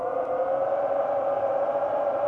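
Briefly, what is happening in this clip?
A sustained, wavering pitched drone with overtones, sliding slowly up and down in pitch without a break.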